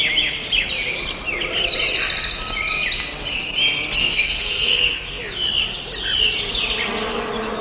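Outdoor summer ambience: many high chirps and fast trills keep coming throughout, over a faint low insect buzz.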